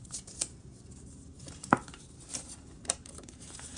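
A holographic cash envelope and paper bills rustling and crinkling as money is slipped into the envelope, in short scattered crackles with one sharper snap about two seconds in.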